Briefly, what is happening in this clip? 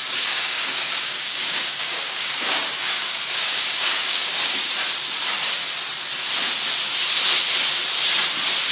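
Woven rush tatami omote mat rustling and scraping as it is rolled tightly by hand: a steady dry hiss with many small scrapes.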